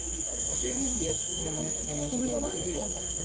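Insects chirring as a steady, high-pitched drone with a thinner steady tone beneath it, with faint voices talking in the background.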